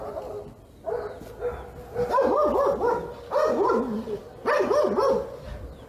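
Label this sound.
dog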